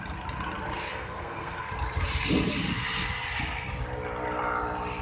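Massey Ferguson 375 4WD tractor's diesel engine running under load as its front blade pushes heaps of loose chaff, growing louder for a moment about halfway through.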